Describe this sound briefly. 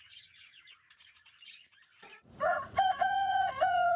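Budgerigars chirping and twittering.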